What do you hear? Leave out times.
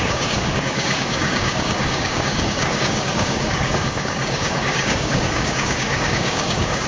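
Diesel-hauled passenger train running steadily at speed, heard from an open coach door: a loud, even rush of wind and wheel noise on the rails, with a low steady hum from the ALCo diesel locomotive's engine underneath.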